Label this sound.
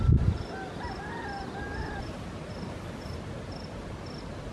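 cricket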